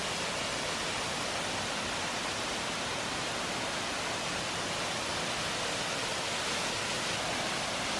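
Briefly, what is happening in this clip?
Waterfall.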